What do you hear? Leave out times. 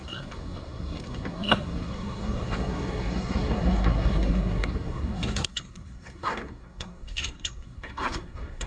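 Floor jack being dragged into place under a car's cross member and its handle pumped to lift the front end.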